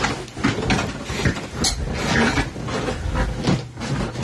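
Trading card hanger packs and cards being handled off-camera: a scatter of short, soft knocks and rustles.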